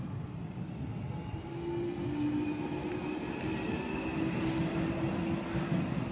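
London Underground Jubilee line 1996-stock train pulling out of the platform. Wheels rumble on the rails, growing louder about one and a half seconds in, with a steady motor whine over it for a few seconds.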